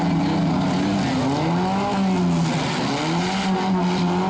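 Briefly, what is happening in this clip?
Engines of demolition-derby vans and small trucks revving up and down. Several engine notes overlap, rising and falling in pitch again and again.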